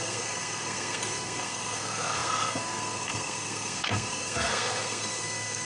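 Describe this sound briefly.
Steady hum of a 3D printer's fans, with a few scattered clicks and knocks as the finished print is handled and taken off the build plate.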